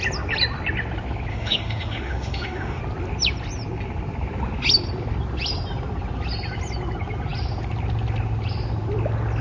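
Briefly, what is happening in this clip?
Birds chirping.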